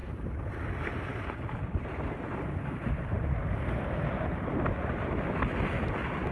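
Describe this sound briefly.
Wind buffeting the microphone while a snowboarder rides a groomed run, with the hiss of the board sliding over the snow.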